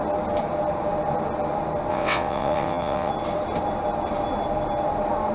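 Tatra T3 tram running, heard from inside the car: a steady rumble with a steady two-note hum, and a single sharp click about two seconds in.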